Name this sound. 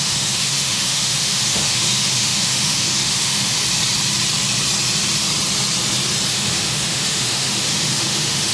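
frying chicken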